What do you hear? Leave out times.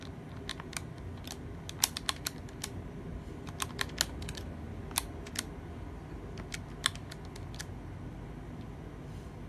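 Keys of a Casio fx-82ES PLUS scientific calculator being pressed one after another: irregular sharp plastic clicks, some in quick runs, over a steady low hum.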